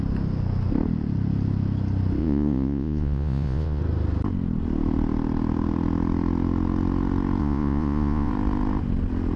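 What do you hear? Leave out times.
Hero Xpulse 200 4V's single-cylinder engine running through a Norifumi Noctus T5 aftermarket exhaust as the bike is ridden.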